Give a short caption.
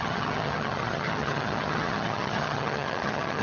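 CLAAS Dominator combine harvester running in the field.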